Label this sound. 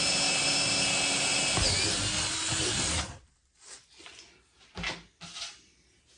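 drill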